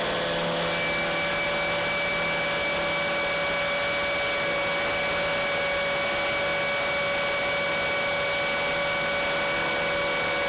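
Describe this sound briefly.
Align T-REX 600 RC helicopter's motor and rotor drivetrain, heard from a camera mounted on the helicopter.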